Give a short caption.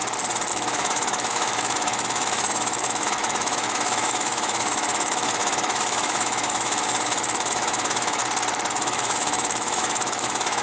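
Film projector running, a steady mechanical rattle and whirr that does not change.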